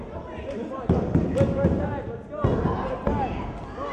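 Wrestlers' bodies hitting the ring canvas: three sharp thuds, about a second in, past halfway and near the end, mixed with shouting voices from the crowd.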